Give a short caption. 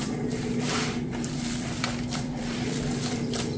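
Hand kneading a soft flour, salt and water dough in a bowl: irregular squishing and pressing, over a steady low hum.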